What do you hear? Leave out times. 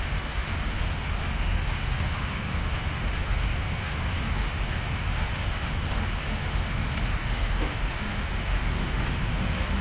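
Night insects chirping.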